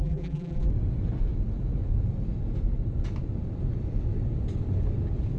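Airbus A330-300 cabin noise while the airliner rolls on the ground after landing: a loud, steady low rumble from the wheels and engines, with a few faint clicks.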